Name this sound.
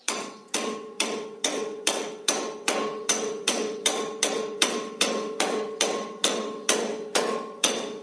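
hammer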